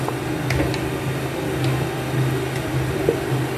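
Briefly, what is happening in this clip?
A spoon stirring thick, slimy ogbono soup in a metal pot.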